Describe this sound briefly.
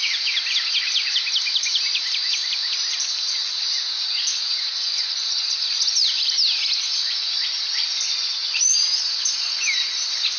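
Outdoor nature ambience: a steady, high-pitched insect drone.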